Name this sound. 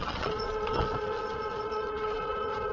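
car horn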